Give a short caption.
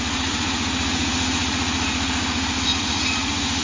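Large vertical band saw running while it cuts teak logs.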